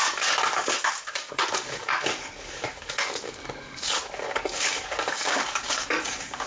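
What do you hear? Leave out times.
Toy packaging being torn open by hand: a quick, irregular series of rips and crackles.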